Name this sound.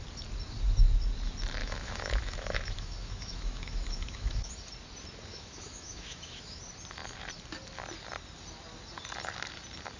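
pouring water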